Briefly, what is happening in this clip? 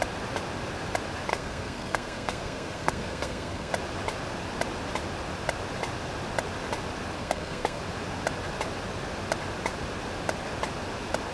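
Sperm whale echolocation clicks picked up on a deep-water hydrophone.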